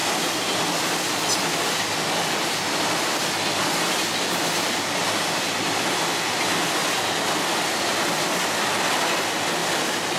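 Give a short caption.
Long electric-hauled container freight train running past on a steel girder bridge.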